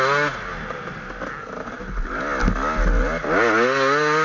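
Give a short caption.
KTM 250 EXC two-stroke enduro motorcycle engine ridden hard in sand, its pitch rising and falling again and again as the rider opens and shuts the throttle through the gears.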